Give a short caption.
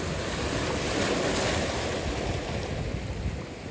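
Ocean surf breaking and washing in, with wind on the microphone.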